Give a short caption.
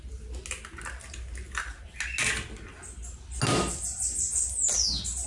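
Eggs being cracked against the rim of a mixing bowl.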